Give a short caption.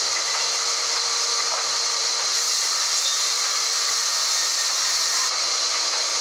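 Sawmill band saw running, its blade cutting lengthwise through timber as a slab is fed through: a loud, steady hiss and whine, with a few faint knocks of wood.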